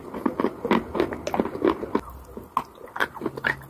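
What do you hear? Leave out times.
Close-miked biting and chewing of crunchy chalk and clay.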